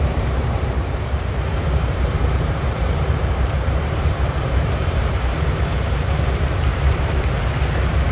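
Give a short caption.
Steady low rumble of a vessel's engines on the canal, with no clear changes.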